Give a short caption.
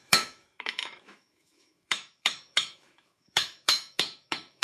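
Hand hammer striking a glowing iron bar on an anvil.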